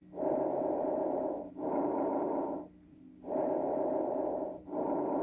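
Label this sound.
breathing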